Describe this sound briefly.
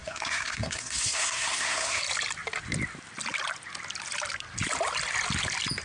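Water splashing and trickling as a small cup is dipped into a plastic drum and water is poured into a clay pot of raw rice to wash it, in two long pours.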